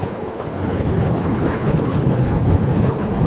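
Wind buffeting the microphone: a steady low rumble, with a few faint high chirps about one and a half seconds in.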